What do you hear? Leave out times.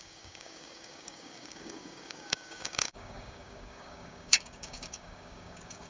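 Front-panel push buttons of an Advantest R6142 programmable DC voltage/current generator being pressed.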